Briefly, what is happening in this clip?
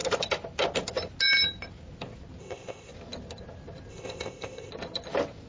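Steel tools clinking on the lower rear shock absorber mount of a motorcycle: an L-shaped socket wrench clicks and rattles quickly as it turns the mounting nut.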